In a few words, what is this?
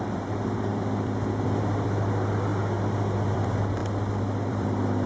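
machine hum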